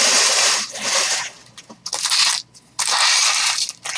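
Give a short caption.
Plastic-foil wrappers of baseball card packs being torn open and crumpled by hand.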